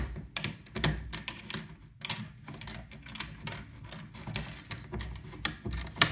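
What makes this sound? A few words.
adjustment screw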